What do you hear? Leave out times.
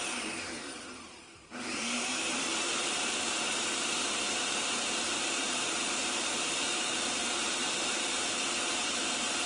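Electric blender running steadily at high speed, blending a liquid mango kulfi batter with cream.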